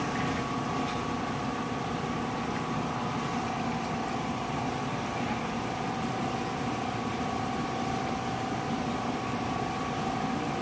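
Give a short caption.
Steady fan-like hum of laboratory air handling or equipment.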